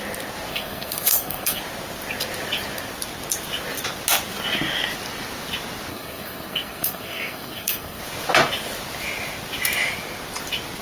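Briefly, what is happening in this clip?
Fingers picking the shell off a boiled egg: irregular small crackles and sharp clicks of eggshell breaking, a few of them louder.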